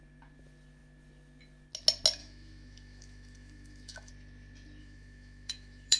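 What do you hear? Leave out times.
A spoon clinking against a small glass bowl and the rim of a glazed ceramic pot as ingredients are spooned in: a scatter of short, sharp clinks, some in quick runs, over a steady low hum.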